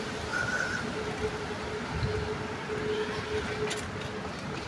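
Steady rush of wind and street traffic noise while riding a bicycle through a road junction, with a steady hum running through it.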